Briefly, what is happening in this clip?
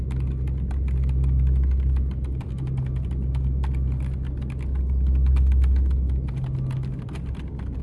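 Computer keyboard typing.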